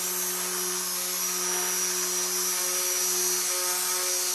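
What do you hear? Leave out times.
Bosch GET75-6N random orbit sander in its aggressive turbo mode, with 150-grit paper on epoxy and wood.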